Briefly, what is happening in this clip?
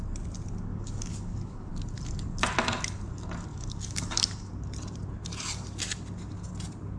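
Hands handling a stainless steel watch bracelet: plastic protective film peeling and crinkling, with light clicks and rattles of the metal links and clasp, over a steady low hum.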